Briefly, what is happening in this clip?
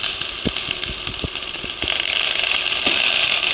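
Ground fountain fireworks spraying sparks with a steady hissing crackle.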